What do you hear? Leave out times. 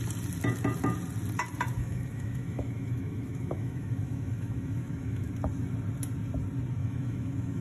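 Wooden spoon stirring and scraping food in a stainless steel pan over a steady sizzle of frying, with scattered light taps of the spoon on the pan.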